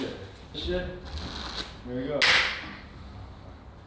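A single sharp crack about two and a half seconds in, fading out quickly, with faint voices in the background before it.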